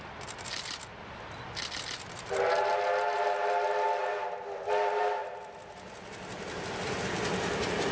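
Steam whistle of Victorian Railways A2 class locomotive 986 sounding one steady blast of about three seconds, briefly broken near its end, as the train approaches. A few sharp clicks come before it, and after it the running noise of the approaching train rises.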